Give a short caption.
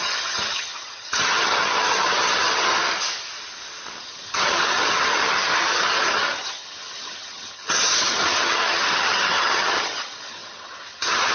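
Gas-welding torch flame (Donmet 132A micro oxy-fuel torch) hissing steadily against a steel pipe.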